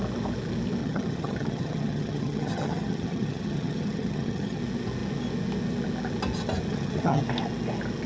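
Hot rose water draining through a metal sieve into a glass jar: a steady trickle, with a few faint clinks.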